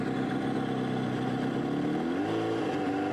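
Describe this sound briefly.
Kawasaki ZX-7R inline-four with Keihin FCR carburettors running in first gear on a rear stand.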